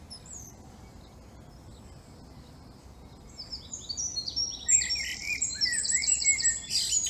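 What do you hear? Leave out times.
Songbirds singing in bursts of fast chirped and trilled phrases, with short quiet pauses between them.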